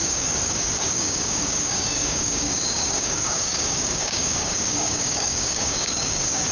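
Steady high-pitched chorus of summer insects, continuing without a break, with two short sharp clicks: one about halfway through and one a little later.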